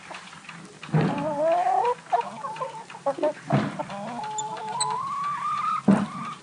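Hens calling, with drawn-out calls that glide upward in pitch, broken by a few dull knocks.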